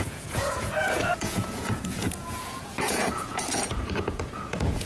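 Screwdriver working the screws out of an old fan's plastic housing: scraping and clicking of metal on plastic, with a few sharp knocks as the housing is handled on the wooden bench.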